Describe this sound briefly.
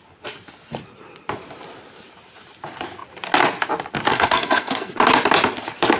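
Cardboard door of an advent calendar being pushed in and torn open along its perforations: crackling, crinkling and tearing of thin card.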